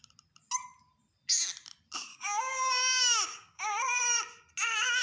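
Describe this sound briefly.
Newborn baby crying.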